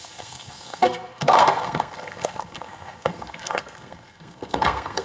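Dishes and plastic containers knocking and clattering in a kitchen sink during washing up: a sharp clatter about half a second in, the loudest one just after, then scattered lighter knocks.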